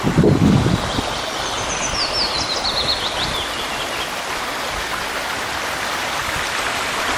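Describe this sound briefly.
Steady rush of running water into a pond.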